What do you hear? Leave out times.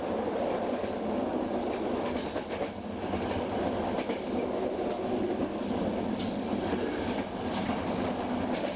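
Passenger train rolling steadily along the track, heard from on board: a continuous rumble and rattle of wheels on the rails. A few short, sharp clicks and squeaks break through now and then.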